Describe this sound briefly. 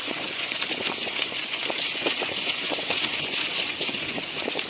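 Bicycle tyres crunching over packed snow: a continuous run of small irregular crackles, with a steady hiss behind them.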